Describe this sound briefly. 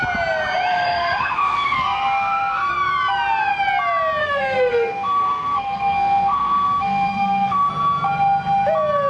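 Several fire truck and police sirens sounding at once in overlapping rising and falling wails.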